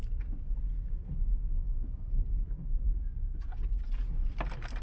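Low, steady rumble of a Land Rover Defender driving slowly over a rutted dirt track, heard from inside the cabin, with a few short sharper sounds near the end.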